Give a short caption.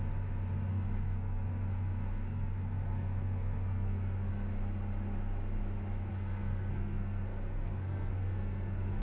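John Deere 8RX 410 tracked tractor's six-cylinder diesel engine running steadily while pulling a compactor across a field: a constant low drone that does not rise or fall.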